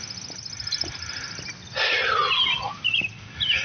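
Outdoor ambience with a faint, rapid, high-pitched trill for the first second and a half. About two seconds in comes a loud, short breath or sniff close to the microphone, with faint bird chirps after it.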